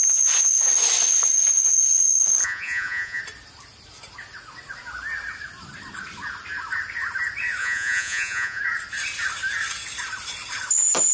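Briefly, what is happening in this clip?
A metal blade repeatedly chopping and scraping into hard dry earth, in quick irregular strikes, over a steady high-pitched drone.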